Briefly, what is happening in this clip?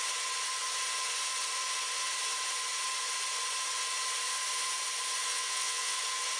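Milling machine spindle running an end mill through a slot cut in a metal block: a steady machining whine of several fixed tones over a hiss.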